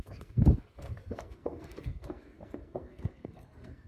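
Irregular thumps and knocks of hurried footsteps and a phone jostled in the hand, loudest twice in the first second and then lighter clicks.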